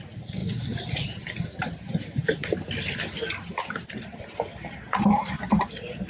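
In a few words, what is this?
leaf litter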